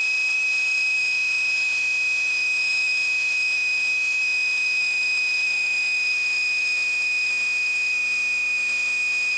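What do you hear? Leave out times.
A steady high-pitched whine, one tone with fainter overtones, sinking very slightly in pitch, over a constant hiss.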